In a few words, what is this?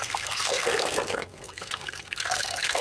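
stream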